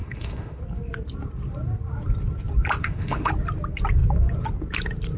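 A hand scrubbing a plastic toy rhino under water in a plastic bucket: soft, irregular small splashes, drips and squelches of water, a little louder about two and a half seconds in.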